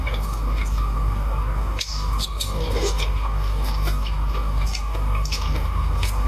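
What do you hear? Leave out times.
Close-miked eating: wet chewing and lip smacking, with sticky squelches of fingers pulling apart beef kare-kare (oxtail and tripe in thick sauce). It comes as many short irregular smacks and clicks over a steady low hum.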